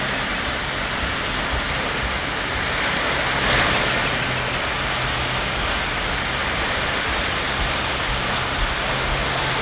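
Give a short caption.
Steady outdoor background noise.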